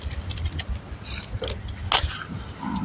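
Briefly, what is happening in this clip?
Small wood campfire crackling faintly.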